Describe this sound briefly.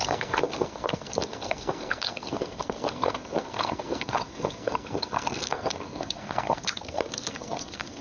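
Close-miked biting and chewing of cooked black tiger prawns, with a shell being pulled apart by hand: a dense, continuous run of crunches and small clicks.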